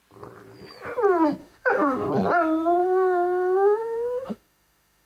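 A dog howling: a low grumble, then a whine that falls steeply in pitch, then one long howl that drops and holds for about two seconds, rising a little near the end before it breaks off.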